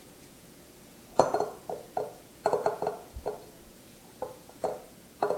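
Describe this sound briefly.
Spatula scraping and knocking against a glass mixing bowl while soft cookie dough is scooped out.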